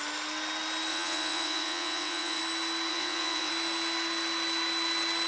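A small electric motor whirring at a steady pitch with a hiss over it, like a power tool running. Near the end a click, and the motor starts to wind down in pitch.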